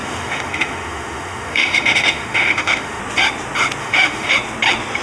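A cotton swab scrubbing over a small surface-mount chip and its circuit board: faint, short, irregular strokes, a few per second, starting about one and a half seconds in.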